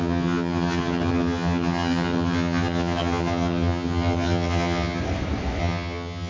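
A PCC electric streetcar passing close by and rolling away, its steel wheels rumbling on the rails with a few sharp clicks, the sound easing as it recedes.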